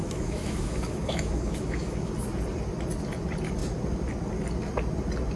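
A person chewing a chicken dumpling with her mouth closed: quiet, wet mouth clicks over a steady low hum.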